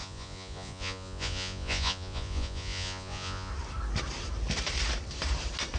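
Hand mixing flour and water into dough in a plastic bowl: faint, irregular scraping and rustling with a few sharper ticks.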